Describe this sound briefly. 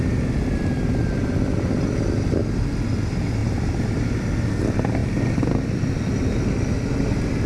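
Motorcycles riding in a large group: the Royal Enfield Super Meteor 650's 648 cc parallel-twin engine runs steadily at cruising speed amid the engines of many other Royal Enfields, under a constant rush of road and wind noise. Faint higher engine tones slowly rise and fall as the bikes around it change speed.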